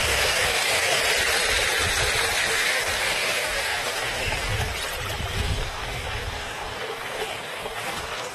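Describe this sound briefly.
Shallow stream running over rocks.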